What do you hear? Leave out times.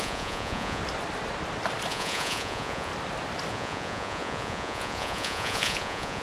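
Steady rush of a shallow river running over rocks and riffles.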